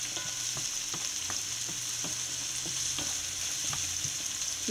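Sliced onions, green chillies, ginger and garlic sizzling in hot oil in a frying pan as they are sautéed, with a spatula stirring them and scattered light taps of the spatula against the pan.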